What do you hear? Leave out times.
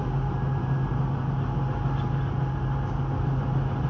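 Stadler GTW electric rack railcar running, heard from on board: a loud, steady motor hum with a higher whine above it over rumbling running noise.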